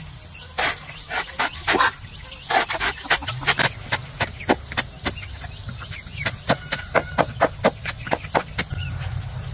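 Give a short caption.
Sharp knocks, single and in quick runs, over steady cricket chirring.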